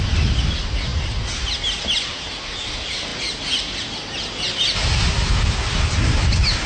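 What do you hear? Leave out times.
A large flock of parakeets calling together, a dense chatter of many overlapping shrill chirps and squawks, with a low rumble that comes and goes underneath.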